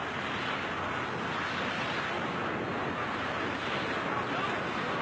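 Steady rushing wind noise on the microphone during a freefall skydive, even and unbroken.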